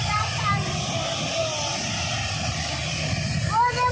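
Steady low rumble of wind on the microphone over the hiss of a shallow stream running over rocks. Faint voices come through, and a voice starts near the end.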